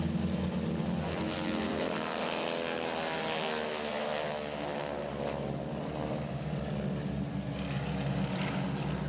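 Four North American T-6 Texans at full power climbing out in formation. Their 600-horsepower nine-cylinder radial engines and propellers run loud, and the sound swells and drops in pitch as they pass about three and a half seconds in. The harsh rasp is the propeller tips going almost supersonic.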